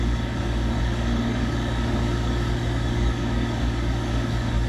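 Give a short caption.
Cessna TU-206D's turbocharged six-cylinder Continental engine and propeller running at a steady drone in flight.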